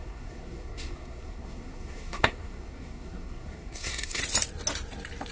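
Small metallic clicks and clinks of a hand-setting tool pressing the hands onto a Bvlgari automatic watch's centre post: one sharp click nearly two and a half seconds in, then a cluster of clinks a second and a half later, over a low steady hum. The sound cuts off just before the end.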